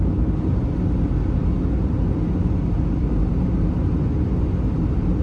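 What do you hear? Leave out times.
Airbus A321 cabin noise in flight: the steady low rumble of the jet engines and airflow, unchanging throughout.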